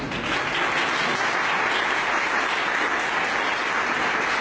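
Audience applauding, a steady clapping of many hands.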